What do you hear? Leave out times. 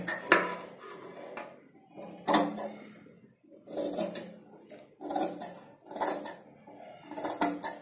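Large steel tailor's shears cutting through cotton fabric.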